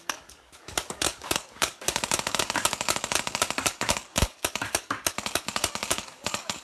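Paintball markers firing in quick volleys, several at once, many shots a second from about a second in, with one louder shot about four seconds in.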